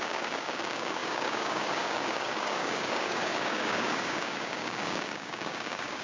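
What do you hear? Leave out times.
Heavy rain pouring down in a thunderstorm, heard from under a caravan awning as a loud, even hiss.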